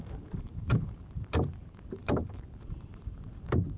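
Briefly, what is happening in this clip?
A gill net being hauled in by hand over the side of a small fishing boat: a run of sharp knocks against the boat over a low rumble of wind and sea.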